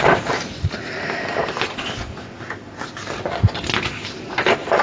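Printed paper workbook pages being turned over by hand: several quick papery swishes, with light taps of paper on the table.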